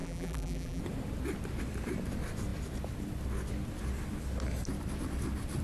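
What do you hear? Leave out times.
Pen scratching on ruled notebook paper in short, faint strokes as words and numbers are written.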